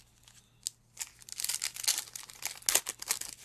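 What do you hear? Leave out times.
Foil wrappers of trading card packs being torn open and crinkled in irregular bursts, with the cards inside being handled.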